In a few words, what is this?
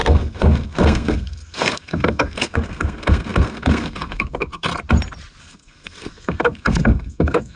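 hammer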